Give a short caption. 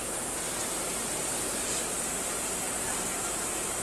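Steady gas hiss of a CNC cutting machine's torch cutting steel plate, with workshop noise underneath.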